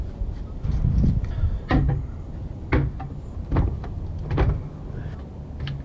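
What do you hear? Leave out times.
Pallet-wood boards knocking and clattering as they are handled and laid against one another.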